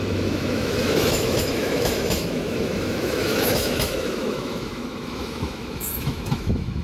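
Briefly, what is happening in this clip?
PKP Intercity passenger coaches rolling past, their wheels clicking over the rail joints above a rumble. After a cut, an EP07 electric locomotive and its train run along the platform with a steady rumble and a hum that rises in pitch.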